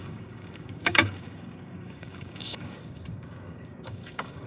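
Gill net being hauled hand over hand into a small outrigger boat: the net rustling over the side, with a few sharp knocks against the hull, the loudest about half a second in, over a steady low wash of wind and water.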